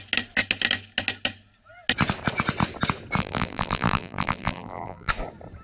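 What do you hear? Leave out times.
Snow geese calling: a rapid, overlapping chatter of short high honks from many birds.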